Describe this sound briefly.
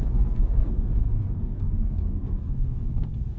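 1999 BMW E36 M3's S52 inline-six running as the car is driven.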